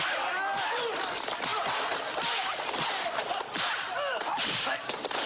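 Martial-arts film fight soundtrack: a rapid run of punch and kick impact effects and whip-like swishes, with short shrill cries.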